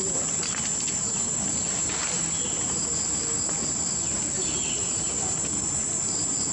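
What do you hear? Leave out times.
Insect chorus: a steady high-pitched drone.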